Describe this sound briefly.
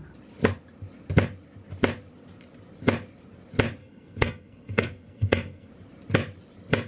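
Chef's knife cutting bell peppers and chili peppers on a wooden cutting board.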